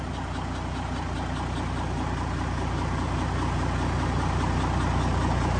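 Isuzu inline-six diesel engine running on a test stand, growing gradually louder.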